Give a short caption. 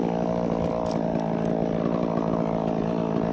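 Stihl chainsaw revved hard and cutting.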